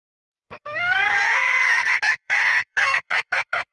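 Female junglefowl calling: one long call that rises in pitch, a second shorter note, then a quick run of short clucks about five a second. This is the hen's call asking to mate, played as a lure to draw in junglefowl cocks.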